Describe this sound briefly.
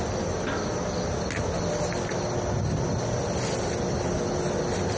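Outdoor ambience of insects droning steadily at a high pitch over a low background haze, with a few faint clicks and knocks.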